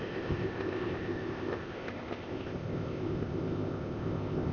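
Small motorcycle engine running steadily at low speed, an even hum without revving.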